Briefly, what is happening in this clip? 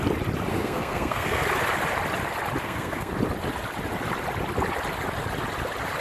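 Steady wind noise buffeting the microphone over the rush and slap of choppy water along the hull of a small sailboat under way.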